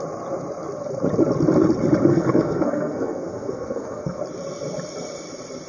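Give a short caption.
Scuba diver's breathing recorded underwater: a short high regulator hiss on each breath in.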